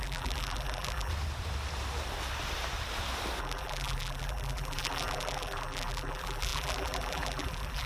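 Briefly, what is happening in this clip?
Small waves breaking and washing up a sandy beach.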